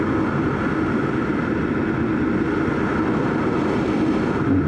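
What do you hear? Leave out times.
Engine of a 3 m Bellanca model tow plane running steadily, heard from the model glider on the tow rope behind it, with air rushing over the glider.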